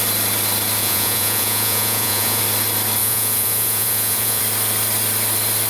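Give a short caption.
Engine-driven Wood-Mizer portable bandsaw mill running steadily, its band blade sawing lengthwise through a red oak cant. A constant engine hum under a hiss from the blade, with no change in pace.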